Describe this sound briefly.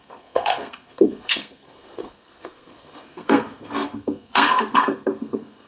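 Air-filter cover and filter element of a Honda GX160 engine being taken off by hand and set on the bench: irregular clicks, knocks and rubbing of plastic and metal parts.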